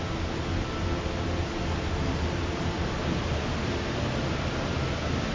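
Steady rushing of a waterfall: an even, unbroken hiss of falling water.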